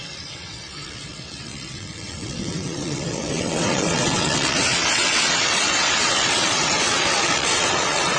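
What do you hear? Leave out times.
Boeing 737-200 freighter's Pratt & Whitney JT8D jet engines as it lands and rolls down the runway.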